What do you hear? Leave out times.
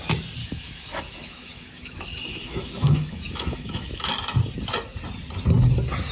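Scattered metallic clicks and knocks of hardware being handled, a hex-head bolt turned by hand in a wooden post.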